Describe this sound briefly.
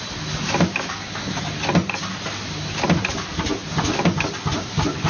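Mechanical power press stamping sheet-metal strip in a progressive die.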